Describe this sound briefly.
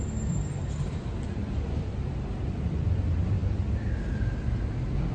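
City street traffic: a steady low rumble of passing cars and idling engines, with people's voices nearby.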